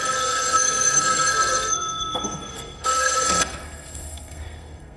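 Telephone bell ringing twice: a long ring of about two seconds that fades, then a shorter ring a second later.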